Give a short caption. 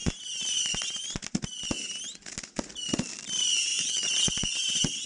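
Consumer firework cakes firing at close range: a rapid string of pops and bangs.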